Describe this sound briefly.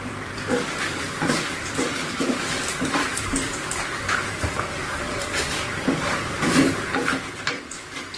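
Salted fish frying in hot oil in a wok: a steady sizzle with frequent crackling pops, and clinks of a wire spider strainer against the pan as the fish is lifted out.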